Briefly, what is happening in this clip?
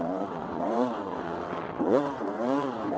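Off-road dirt bike engine in a harescramble, revving up and falling back over and over as the throttle is opened and closed through the gears, with a few sharp knocks and scrapes along the way.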